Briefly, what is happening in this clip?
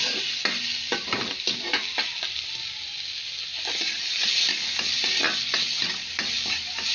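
Chopped garlic, shallots and tomato sizzling as they sauté in a pan, with a metal spatula repeatedly scraping and clicking against the pan as it stirs.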